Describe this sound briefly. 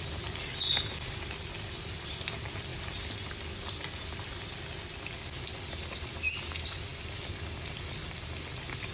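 Egg-coated potato bergedel patties frying in hot oil: a steady sizzle and bubbling.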